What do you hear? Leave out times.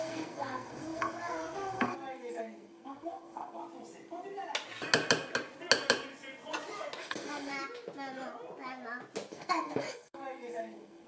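A young child's voice talking quietly throughout.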